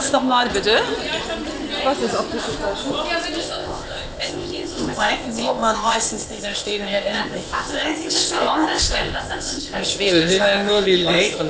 Ausstellung der Schülergruppe Gesamtschule Bahrenfeld mit 1500 Holzlatten.
Blintzelbar 13
Hamburg, Germany, 31 October, 15:00